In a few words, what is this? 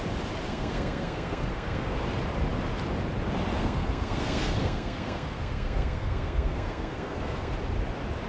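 ocean waves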